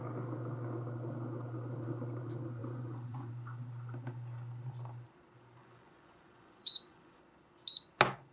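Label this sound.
tea packaging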